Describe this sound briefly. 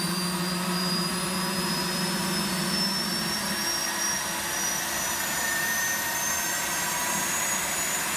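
Military-surplus Boeing jet engine (from a U.S. Navy drone helicopter) running in a jet-powered car.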